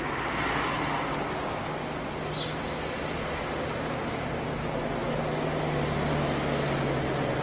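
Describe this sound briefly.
Road traffic.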